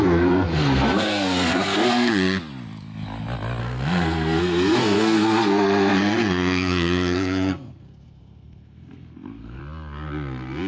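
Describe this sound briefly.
Motocross dirt bike engine ridden hard around a track, the revs rising and falling again and again with the throttle over jumps and bumps.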